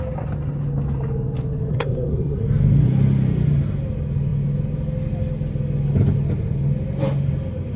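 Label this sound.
connector, vehicle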